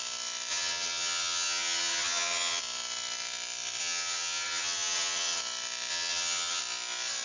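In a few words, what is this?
electric arc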